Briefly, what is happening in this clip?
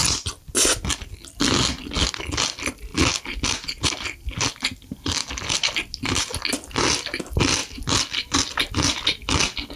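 Close-miked chewing.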